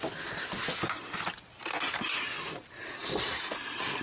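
Paper rustling with a few sharp clicks as the corners of cardstock flaps are cut with a heavy-duty corner chomper punch.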